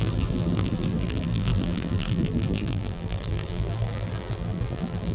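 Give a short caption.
Wind buffeting the microphone over sea surf washing against breakwater rocks.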